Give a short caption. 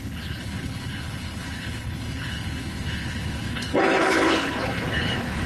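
Freight train led by BNSF diesel locomotives approaching and passing, with the engine rumble growing louder.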